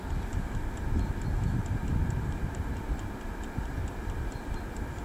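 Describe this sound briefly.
Prego air fryer running, its mechanical timer dial ticking steadily as it counts down the cooking time over the steady tone of the fan. A gusting low rumble of wind on the microphone runs underneath.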